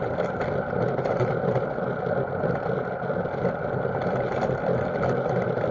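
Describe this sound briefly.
Riding noise picked up by a camera on a mountain bike on a loose gravel track: tyres rolling over gravel mixed with wind, a steady rushing noise.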